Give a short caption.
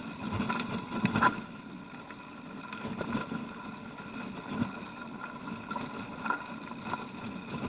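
Orbea Alma hardtail mountain bike rolling over loose stony singletrack: tyres crunching on gravel and the bike rattling over rocks, with repeated sharp jolts.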